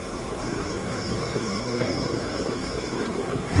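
Night insects trilling steadily in a high-pitched continuous chorus.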